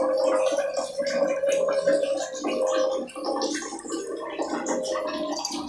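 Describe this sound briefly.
Water running into a plastic tub and spilling over onto a tiled floor, a steady gurgling with fine splashing.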